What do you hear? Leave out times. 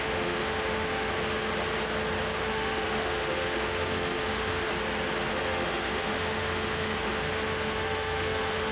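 Heavy demolition machinery running steadily: a constant mechanical hum with a fixed whine and no crashes or impacts.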